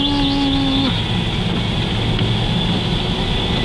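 Truck driving on a wet road, heard from inside the cab: a steady low rumble from the engine and road. A held, slightly falling note sounds over it for about the first second.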